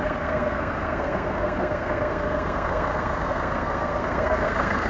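Farm tractor's diesel engine running steadily at idle, with a faint steady whine above it that fades near the end.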